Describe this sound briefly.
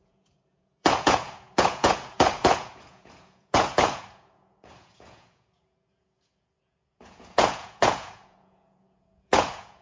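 Pistol shots fired in quick pairs and fast strings of four to six.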